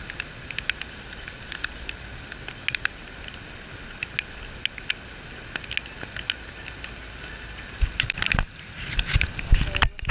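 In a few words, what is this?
motorcycle in rain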